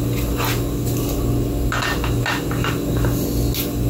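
A few faint clicks and taps from a compressed-air paintball tank being handled, over a steady low background hum.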